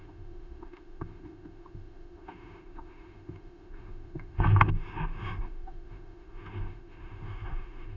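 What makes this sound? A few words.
kayak hull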